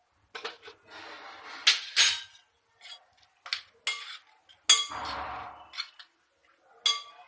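Metal spoon clinking against a glass mixing bowl, with soft scraping and squelching as shredded vegetables in cream are stirred; several sharp, irregular clinks.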